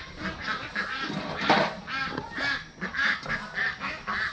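Domestic ducks quacking in a rapid run of short calls, with one louder sharp knock about two seconds in.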